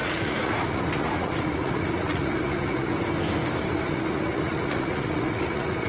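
Steady background rumble of workshop room noise with a constant low hum, broken by a few faint clicks and knocks.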